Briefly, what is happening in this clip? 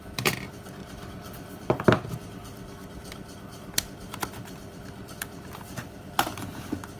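Light plastic clicks and taps from handling a Nokia E63 mobile phone as its plastic back cover is unclipped and lifted off. The clicks are scattered.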